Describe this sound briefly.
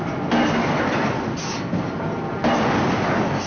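Forging machine working a red-hot steel flange blank in a ring die.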